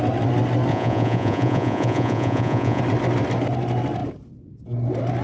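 Electric sewing machine running steadily as it zigzag-stitches around the edges of an appliqué, stopping for about half a second around four seconds in, then speeding up and running again.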